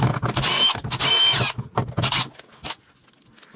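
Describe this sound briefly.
Cordless impact driver (Milwaukee M12 Fuel) driving screws in several short bursts, some with a brief high whine.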